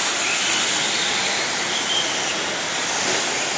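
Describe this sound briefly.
Steady, dense rushing din of an indoor RC racing hall, with a few faint, brief whines from the RC short-course trucks racing on the dirt track.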